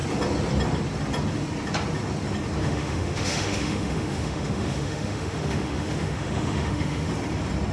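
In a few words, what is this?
flour sifter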